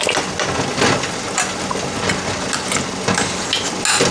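Metal spoons clinking and scraping against a stainless steel stockpot, a metal canning funnel and a glass jar as hot pickle slices are spooned into the jar and packed down: scattered light clinks and taps.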